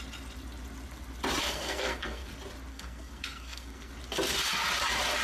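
Metal tongs scraping and rustling on a foil-lined roasting pan as roasted fingerling potatoes are picked up, in two short bursts with a single click between.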